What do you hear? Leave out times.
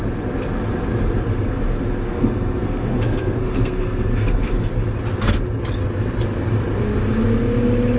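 Case tractor's diesel engine running steadily, heard from inside the cab, with light rattles.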